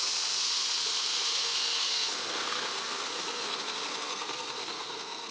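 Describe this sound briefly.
Align T-Rex 450 Sport electric RC helicopter, heard from a camera mounted on it: a high steady motor whine over rotor noise.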